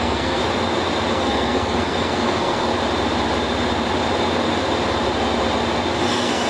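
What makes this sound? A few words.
diesel train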